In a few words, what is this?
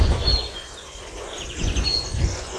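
bird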